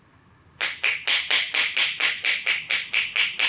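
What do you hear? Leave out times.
A masseuse's hands slapping in a quick, even percussion-massage rhythm.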